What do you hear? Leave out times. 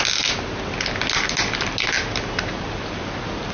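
Plastic protein-bar wrapper crinkling as it is handled and peeled back.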